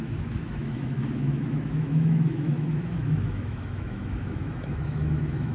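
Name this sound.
background rumble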